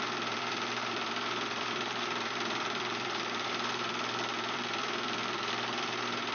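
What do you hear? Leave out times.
Film projector running steadily: a constant mechanical whir with a steady hum, unchanging throughout.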